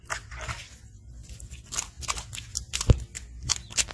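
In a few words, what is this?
fish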